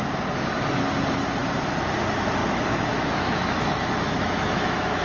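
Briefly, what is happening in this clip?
Diesel semi trucks running and driving past, with steady engine and road noise.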